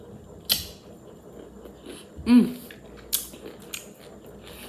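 Close-miked crunchy bites and chewing of a pickle slice, a few crisp crunches spread through. About halfway there is a short falling 'mm' of enjoyment.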